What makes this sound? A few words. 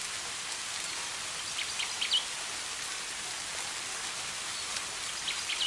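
rain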